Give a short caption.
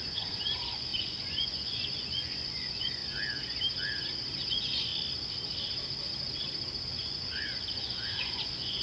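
Steady high-pitched drone of insects.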